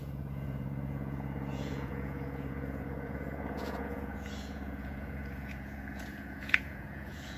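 A steady low mechanical hum, with faint scattered ticks and one sharp click about six and a half seconds in.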